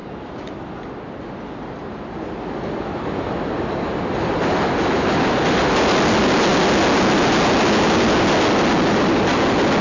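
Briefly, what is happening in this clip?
A New York City subway 7 train passing on the elevated steel viaduct overhead.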